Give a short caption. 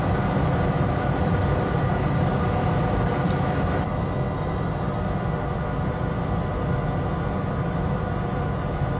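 Steady background hum and hiss of the workbench room, with no distinct events.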